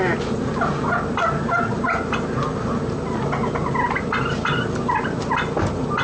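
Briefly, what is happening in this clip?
Farm birds calling in repeated bursts of short, rapid notes.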